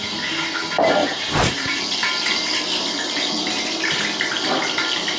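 Oil sizzling steadily in a covered pot on the hob. A sharp knock comes about a second in, with a second, softer clatter just after.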